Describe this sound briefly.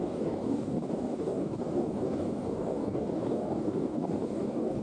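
Steady wind rushing over the microphone on the deck of the moving JR Miyajima ferry, an even, unbroken noise.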